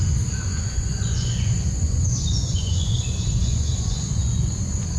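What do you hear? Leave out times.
Rainforest insects droning steadily at a high pitch.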